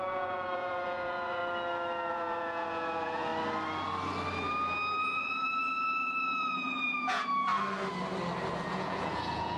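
Fire engine siren winding slowly down, then winding back up to a high wail and slowly falling again, with a short sharp blast a little before 7.5 seconds in; it starts winding up once more near the end.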